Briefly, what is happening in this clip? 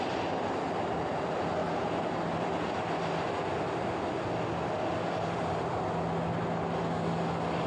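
Boeing 737-800's twin CFM56-7B turbofan engines running at taxi power as the airliner rolls past: a steady jet whine and rush, swelling slightly now and then, with a low hum that comes and goes.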